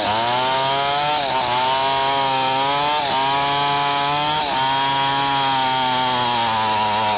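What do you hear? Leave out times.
Stihl 070 two-stroke chainsaw running at full throttle, cutting kerfs into a hardwood log.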